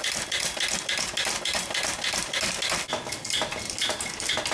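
Rapid, even metallic clicking and clacking from the hand pump of a Harbor Freight hydraulic pipe bender's bottle jack being worked stroke after stroke, driving the ram to bend the pipe in the die.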